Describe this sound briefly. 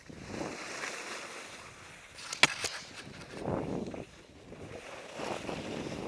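Snowboard edge scraping and hissing over packed, tracked snow, swelling and fading in several surges as the board turns.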